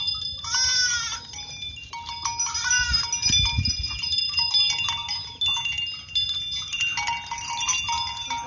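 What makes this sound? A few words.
goat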